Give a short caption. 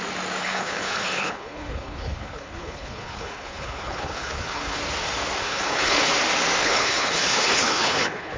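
Outdoor road traffic: vehicle engines running and passing, with indistinct voices mixed in. The sound changes abruptly several times.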